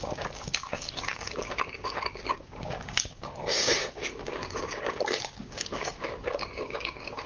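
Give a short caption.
Close-miked chewing of spicy Buldak carbonara ramen noodles: a run of small, wet mouth clicks and smacks.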